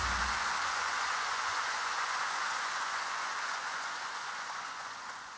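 Large arena audience applauding. The band's last chord dies away in the first half second, leaving only the applause, which fades out over the last two seconds.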